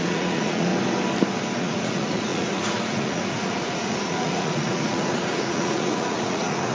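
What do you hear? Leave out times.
Steady noise of a semiconductor fab's air handling and machinery.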